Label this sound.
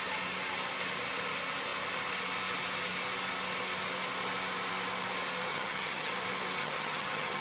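coffee grinder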